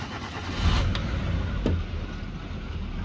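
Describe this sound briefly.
Safari vehicle driving.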